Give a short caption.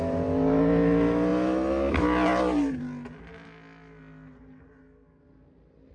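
Motor vehicles passing through a bend on a mountain road, their engines accelerating with rising pitch. Two quieter passes come early.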